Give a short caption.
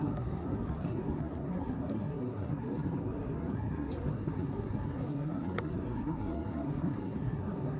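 Jet airliner cabin noise in flight: the steady, loud rush of engines and airflow heard through the cabin, with a faint steady hum under it.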